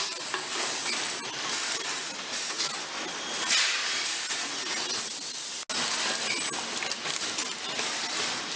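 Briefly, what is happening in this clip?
Bottled-water filling line running: a continuous hiss of air and water with clattering of plastic bottles and frequent machine knocks, over a faint steady hum at times.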